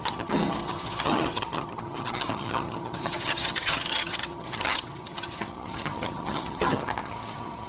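Plastic cling wrap being pulled from its box and crinkled as it is stretched and pressed over a plate, in irregular crackles and rustles for about five seconds. A single knock follows about six and a half seconds in, over a faint steady hum.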